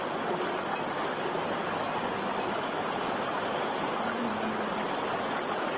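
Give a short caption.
Shallow mountain river rushing steadily over rocks.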